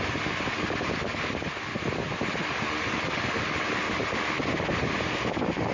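Steady rushing air noise with irregular low buffeting on the microphone, getting a little louder and gustier near the end.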